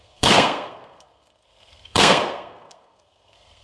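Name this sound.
handgun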